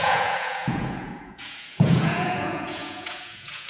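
Kendo sparring: bamboo shinai cracking against armour and each other, about six sharp knocks that echo in the hall. The heaviest comes first, as a foot stamps on the wooden floor with a strike.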